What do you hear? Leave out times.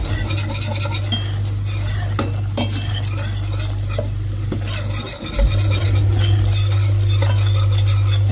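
Wire whisk stirring flour and onion frying in olive oil in a saucepan, with a light sizzle and the whisk scraping and now and then tapping against the pan: the roux is being cooked through. A steady low hum runs underneath, stronger at times.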